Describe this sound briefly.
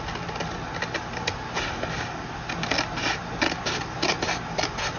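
Scissors snipping paper.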